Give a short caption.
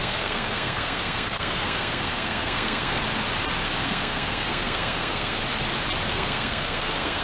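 Torrential rain pouring down in a wall onto the street, grass and pavement: a steady, even hiss.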